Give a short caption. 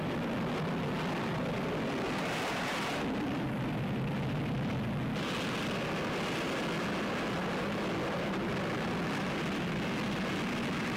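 Jet fighter engines on an aircraft carrier's flight deck: a loud, steady, heavy rumble.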